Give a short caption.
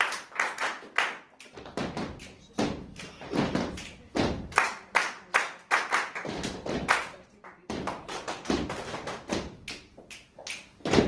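Group body percussion: many people clapping hands together and striking their bodies with thuds, in a quick rhythmic pattern.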